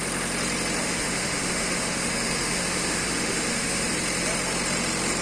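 JCB backhoe loader's diesel engine idling steadily, a constant low drone with no revving.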